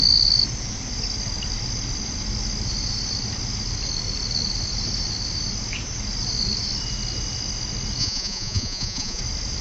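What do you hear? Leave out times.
Night insects trilling.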